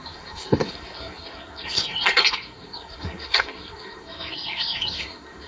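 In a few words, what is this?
compression gauge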